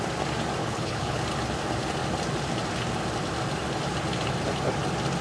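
Steady background noise with a low hum and a faint patter of water.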